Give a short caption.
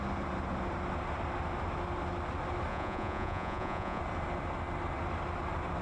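Amtrak passenger train pulling out.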